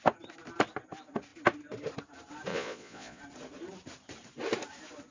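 Hands raking and scooping mealworms across a wooden tray with a mesh bottom, with several sharp wooden knocks and clicks as the tray and its frame are handled.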